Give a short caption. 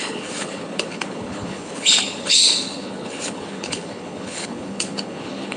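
Pokémon trading cards sliding against one another as the front card is pulled off a hand-held stack to reveal the next, giving a few short papery swishes and small clicks.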